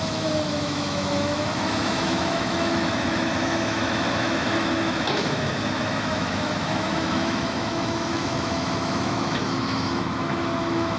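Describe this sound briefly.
An excavator's diesel engine running steadily.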